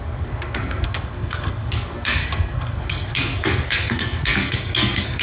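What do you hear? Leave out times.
Ratcheting PVC pipe cutter clicking as its handle is squeezed again and again to work the blade through a plastic pipe.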